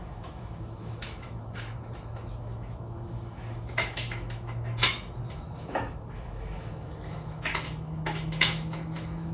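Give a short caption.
Cordless drill spinning an engine's oil pump through a priming tool, pushing oil up to the pushrods and rockers.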